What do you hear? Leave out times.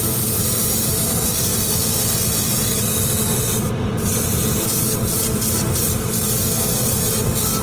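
Matt clear coat spraying onto small model parts.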